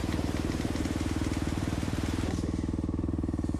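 Dirt bike engine idling steadily, with an even low pulsing beat.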